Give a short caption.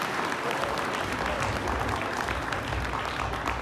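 Audience applauding, many hands clapping, slowly dying down.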